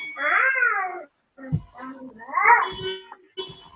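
Two drawn-out animal calls, each rising and then falling in pitch, the second about two seconds after the first.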